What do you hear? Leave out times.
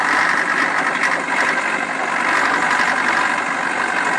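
Tractor engine running steadily as the tractor drives through deep snow.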